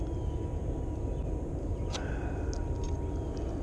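Steady low outdoor background rumble with a thin steady high tone and a few faint short ticks, one about two seconds in.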